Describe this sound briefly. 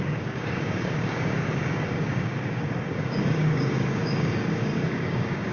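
Steady road traffic noise, a low rumble of passing vehicles and engines.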